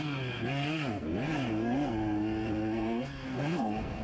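KTM 125 single-cylinder two-stroke dirt bike engine being ridden hard, revving up and dropping back several times as the throttle opens and closes, with a steadier stretch in the middle.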